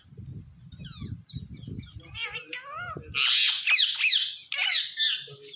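Indian ringneck parakeets squawking: a run of loud, harsh screeches, each call swooping up and then down in pitch, starting about halfway in. A low rumble sits under the first half.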